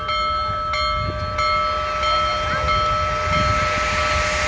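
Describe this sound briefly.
Union Pacific Big Boy No. 4014 steam locomotive letting off steam.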